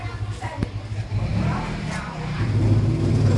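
A motor engine running steadily with a low hum, growing a little louder in the second half, with a single sharp click about half a second in.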